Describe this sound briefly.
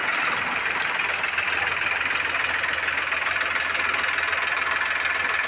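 Tractor diesel engine running at steady speed, driving a poultry feed grinder and mixer through a belt and a large pulley: a constant mechanical drone of engine clatter and spinning machinery.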